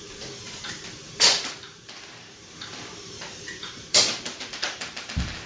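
LEGO Mindstorms EV3 robot on a wooden floor, its plastic parts clicking and rattling, with two loud, sharp clacks about three seconds apart. A quick run of small ticks follows the second clack.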